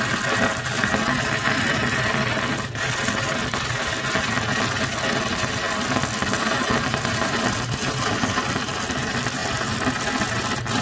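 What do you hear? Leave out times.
MIG welder arc running steadily as a bead is laid on steel pipe.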